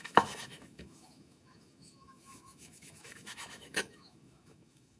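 Kitchen knife slicing through a lion's mane mushroom on a wooden cutting board: a faint scratchy rasp of the blade through the spines, with a sharp tap of the blade meeting the board about half a second in and another near four seconds.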